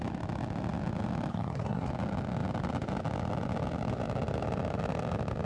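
Space Shuttle Atlantis's two solid rocket boosters and three liquid-fuel main engines firing in ascent: a steady, deep rumbling noise with a fine crackle running through it.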